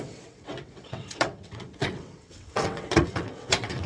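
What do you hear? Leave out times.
A screwdriver turning out the cover screws of an AO Smith tankless water heater, and the unit's sheet-metal front cover being handled. It gives irregular clicks and knocks.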